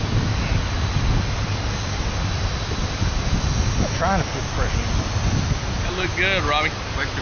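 Wind rumbling on the microphone, with distant voices talking briefly around the middle and again near the end.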